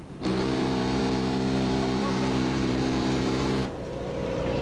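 A competition car audio system playing a steady, low bass tone for an SPL (dB drag) measurement. It starts abruptly, holds loud for about three seconds, drops to a lower level and cuts off shortly before the end.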